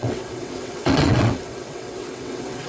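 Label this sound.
kitchen clunk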